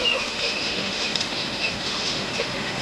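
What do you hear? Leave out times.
Birds chirping.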